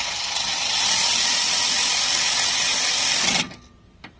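Milwaukee cordless ratchet running a socket on an ignition-coil mounting bolt with a steady motor whirr. It stops suddenly a little before the end, and a couple of faint clicks follow.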